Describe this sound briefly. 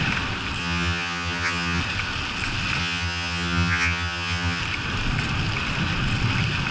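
Bicycle tyres hissing steadily on wet asphalt, with scattered sharp ticks of raindrops hitting the camera and a low wind rumble on the microphone.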